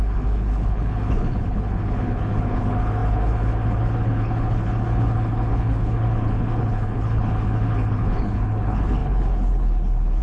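Loaded cattle truck's engine running steadily while driving on a dirt track, heard from inside the cab. Its note drops lower about nine seconds in.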